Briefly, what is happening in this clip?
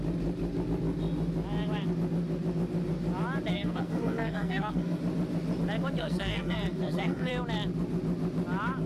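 Honda CBR1000RR SP's inline-four engine idling steadily through an SC-Project carbon slip-on exhaust, not revved.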